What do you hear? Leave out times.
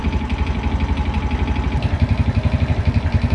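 Restored motorbike engine running, its level rising and falling, with sharp clicks and knocks now and then.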